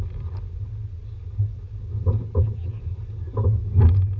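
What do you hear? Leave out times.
Jeep Renegade Trailhawk driving slowly over rough dirt ruts: a steady low rumble of engine and drivetrain, heard from a hood-mounted camera, with frequent sharp knocks and thumps as the vehicle jolts over the bumps.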